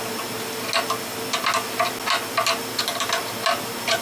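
A wrench working the nut that holds the quill return spring on a King Canada floor drill press: about a dozen light, sharp clicks at uneven spacing, some in quick clusters, over a faint steady hum.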